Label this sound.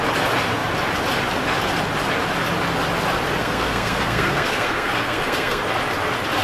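street traffic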